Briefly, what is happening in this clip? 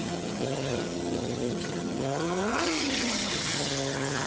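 Stunt motorcycle engine revving hard, rising and falling in pitch again and again.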